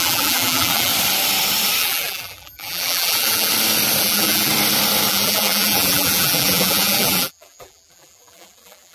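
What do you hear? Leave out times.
Battery-powered mini chainsaw cutting through a green bamboo cane.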